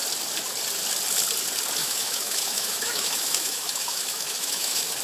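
Steady rush of a small waterfall pouring over a person's shoulders and splashing onto the rocks below.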